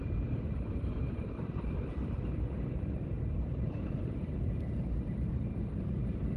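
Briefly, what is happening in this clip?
Steady low rumble of a freight train running through a rail yard.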